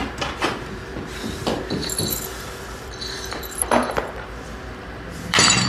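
Film soundtrack: a scattering of light clinks and knocks, then a sharp bang near the end. A car engine starts to rumble low right after the bang.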